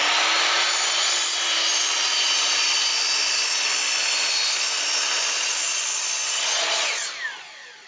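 AEG electric drop saw (mitre saw) starts with a rising whine and cuts down through a treated pine sleeper for about seven seconds. Near the end the trigger is released and the blade spins down with a falling whine.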